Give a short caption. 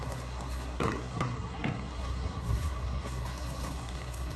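Sharp hits from a rifle drill team's movements, such as rifle slaps and boot stomps.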